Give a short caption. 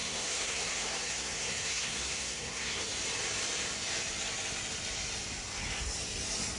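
Steady hiss of running water while dirty aquarium filter cotton is rinsed, over a steady low hum.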